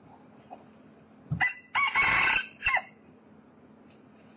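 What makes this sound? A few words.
rooster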